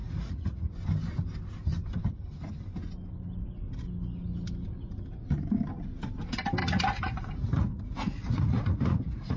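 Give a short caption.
Wooden storage crates being handled and set in place, with scattered wooden knocks, clicks and scrapes.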